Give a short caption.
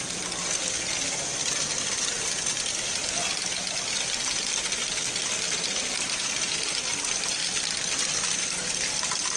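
Many motorised LEGO Great Ball Contraption modules running at once: a steady, dense clatter of small plastic balls rattling through lifts, conveyors and chutes, with the fine ticking of LEGO gears and mechanisms.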